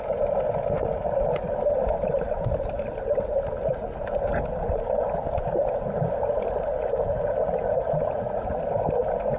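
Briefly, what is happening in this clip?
Muffled underwater noise picked up through an action camera's waterproof housing.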